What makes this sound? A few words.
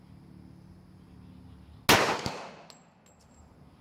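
pistol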